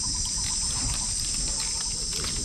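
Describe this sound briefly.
A steady high-pitched insect chorus. Scattered sharp clicks and crackles of movement through dry brush sound over it.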